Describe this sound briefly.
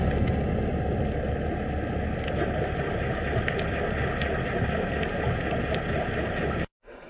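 Steady low underwater rumble picked up by a camera below the surface, with faint scattered ticks over it.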